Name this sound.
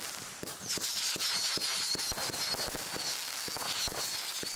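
firework cake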